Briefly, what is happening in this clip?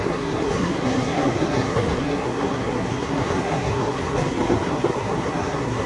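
Indian Railways express train's blue-and-white coaches rolling past at low speed.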